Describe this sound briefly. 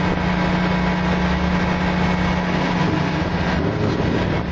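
Drilling rig machinery running steadily during a casing run.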